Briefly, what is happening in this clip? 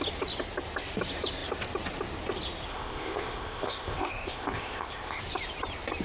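Broody chicken hen clucking: many short, repeated low clucks as she calls her Temminck's tragopan chicks to food, with short high chick peeps scattered between.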